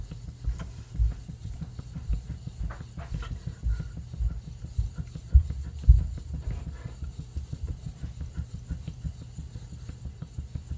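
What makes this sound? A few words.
knife sharpening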